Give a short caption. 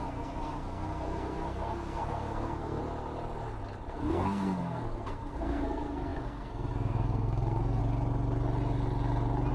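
Motorcycle engine pulling the bike up a steep road.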